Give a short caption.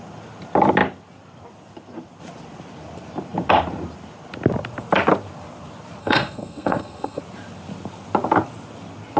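Irregular knocks and taps of hand tools striking wood.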